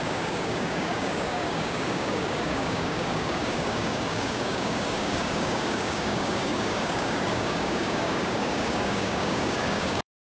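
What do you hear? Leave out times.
Steady rush of falling water from waterfalls cascading down rockwork.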